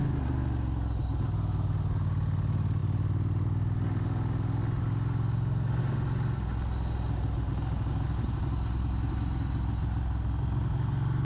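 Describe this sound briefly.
Moped engine running under way, its pitch climbing and dropping slowly several times as it speeds up and eases off.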